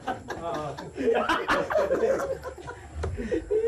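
A man laughing and chuckling, mixed with casual talk.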